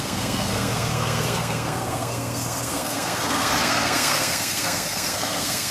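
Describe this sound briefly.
Portable rice thresher driven by a small single-cylinder petrol engine, running steadily with a low hum while rice stalks are fed into the drum.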